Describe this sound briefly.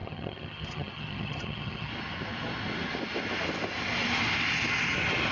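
Airbus A321neo (A321-271NX) taking off at full thrust, its Pratt & Whitney PW1100G geared turbofan engines running loud.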